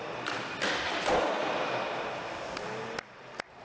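Skateboard rolling on concrete, with a couple of knocks and then a loud landing thud about one and a half seconds in, as a skater comes down a stair set. The wheels roll on after the landing, and a few sharp clacks follow near the end.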